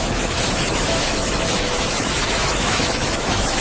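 Muddy floodwater rushing steadily across a road, a loud unbroken wash of moving water.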